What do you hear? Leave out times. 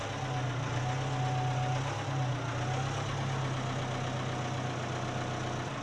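Ford 755 backhoe's diesel engine running at full throttle just after being started on starting fluid.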